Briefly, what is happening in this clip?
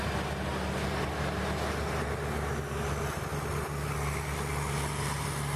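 Engines of an Argo amphibious 6x6 ATV and a Jeep running under load in deep mud and water.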